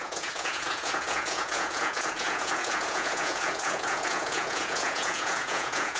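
A group of people applauding, many hands clapping at once, starting just after the end of a crowd shout.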